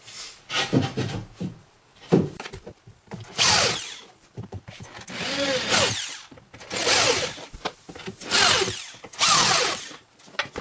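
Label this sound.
drill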